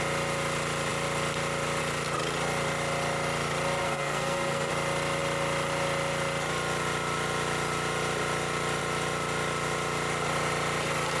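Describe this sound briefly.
Small gasoline engine of a Black Diamond hydraulic log splitter running steadily under load as the ram drives a firewood round through the wedge. Its note changes a couple of times, and a few short sharp cracks come as the wood splits.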